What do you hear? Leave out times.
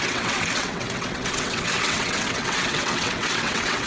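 Plastic bags crinkling and rustling with irregular crackles as frozen reptile-food links are handled and tipped from their original bag into a zip-top sandwich bag.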